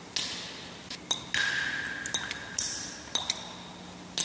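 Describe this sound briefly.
Water dripping.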